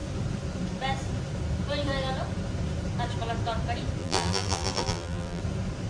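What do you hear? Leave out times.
A steady low machine hum, with a steel spatula scraping and clicking against an iron wok as potato curry is stirred.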